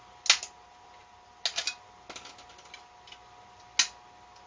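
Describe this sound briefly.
Small hand snips cutting through a thin metal jar lid to free its threaded ring: a dozen or so sharp, irregular snips, some in quick pairs.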